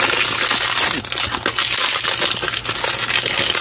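Thin clear plastic bag crinkling continuously as the boxed printer is worked out of it by hand: a dense run of quick crackles.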